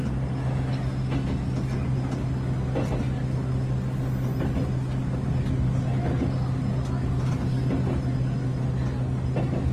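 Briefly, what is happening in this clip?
Electric train running, heard from inside the driver's cab.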